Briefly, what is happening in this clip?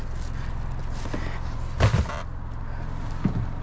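Plastic storage bins being loaded into a car over a steady low rumble.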